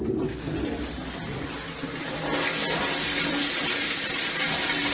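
Plastic toilet cistern flushed by its push button, water rushing out into a squat toilet. The rush starts suddenly and runs on steadily.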